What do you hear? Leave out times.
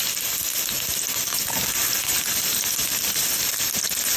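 Sliced onions sizzling and crackling in hot oil in a nonstick frying pan.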